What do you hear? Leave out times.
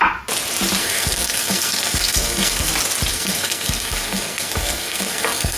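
Beef large intestines (daechang) sizzling and crackling in their fat on a griddle pan, a steady frying hiss full of small pops.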